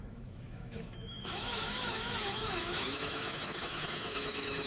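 Cordless drill starting about one and a half seconds in, its motor whine wavering in pitch, then running louder and steady from about three seconds in as the twist bit bores a screw pilot hole into a wooden block.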